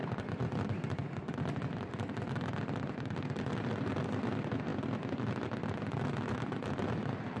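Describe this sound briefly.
Kerala temple-festival fireworks (vedikkettu) going off at full intensity.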